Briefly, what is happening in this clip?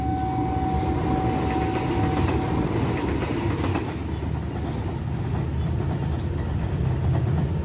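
GE CC201 diesel-electric locomotives passing with engine rumble and wheel-on-rail noise.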